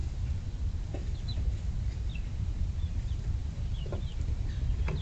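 Young chickens chirping and clucking softly in short, scattered calls, over a steady low rumble.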